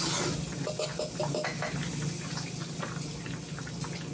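Wooden spatula stirring a thick, creamy tomato vodka sauce in a nonstick pan, with wet squelching and a few light knocks against the pan in the first two seconds, over a steady low hum.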